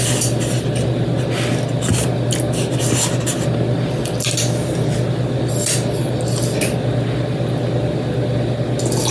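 Eating sounds: fingers breaking off pieces of a concha's crumbly sugar topping, and chewing. These come as scattered small crackles and clicks, with one sharper tap about one and a half seconds in, over a steady low hum.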